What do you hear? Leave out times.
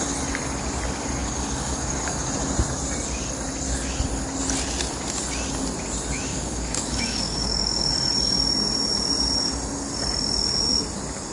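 Insect chorus trilling steadily in summer woodland.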